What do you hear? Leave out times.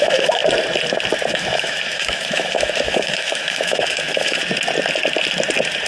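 Underwater ambience at the seabed: a steady hiss under a dense, irregular crackle of small clicks and pops.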